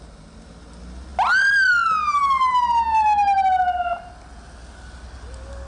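An escort vehicle's siren gives one loud sweep: it shoots up in pitch about a second in, then slides slowly down for nearly three seconds before cutting off abruptly. A fainter, lower falling siren tone follows near the end, over a low steady rumble of vehicles.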